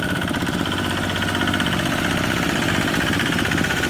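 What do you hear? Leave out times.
The single-cylinder diesel engine of a two-wheel walking tractor runs steadily under load, pulling its cage wheels through deep paddy mud.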